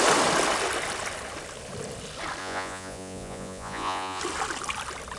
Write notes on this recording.
Sound of the sea, with waves lapping on the pebbles, at the quiet Criel beach.